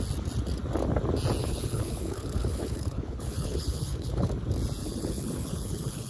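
Wind buffeting the microphone: a rumbling, gusting rush strongest in the low end, with no steady tones.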